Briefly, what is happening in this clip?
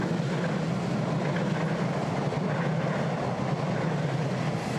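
Fertagus 3500-series Siemens-CAF double-deck electric multiple unit passing close by: a loud rumble of wheels on rail with a few clicks from the rail joints.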